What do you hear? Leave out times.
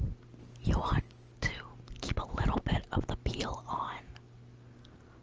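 Close whispering into an earphone's inline microphone, in short breathy bursts with pauses.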